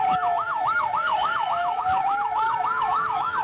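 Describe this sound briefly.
Several emergency-vehicle sirens sounding at once and continuously.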